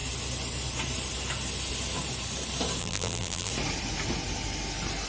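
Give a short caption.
Automated shaft-housing plate assembly and laser-welding machine running with its vibratory bowl feeder: a steady low hum and hiss with frequent light ticks of parts and mechanisms.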